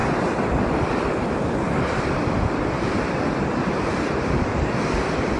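Steady rush of wind and surf on a beach, with gusts buffeting the phone's microphone in a low, uneven rumble.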